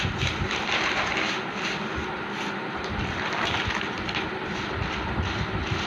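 Dry dyed rice grains being mixed by hand on newspaper: a steady scratchy rustle of grains and paper, with louder crinkling about a second in and again around four seconds in, when the newspaper is lifted and folded.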